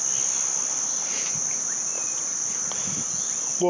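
A steady high-pitched whine held on one pitch over a faint background hiss, with no pulsing or change.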